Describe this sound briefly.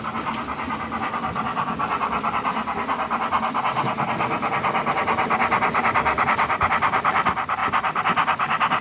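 Model steam locomotive's DCC sound decoder chuffing in a fast, steady rhythm as it hauls a goods train.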